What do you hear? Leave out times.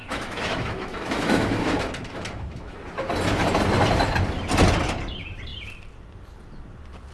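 A manual sectional garage door being pulled shut by hand.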